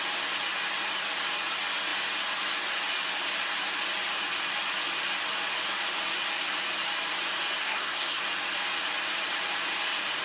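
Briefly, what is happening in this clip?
KRAIS PanelMill-PF tube milling machine running steadily as its head with three carbide inserts cuts Inconel cladding off a 2.5-inch tube. It is a continuous cutting hiss with several held machine tones over it.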